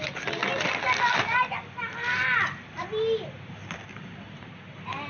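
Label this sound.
voices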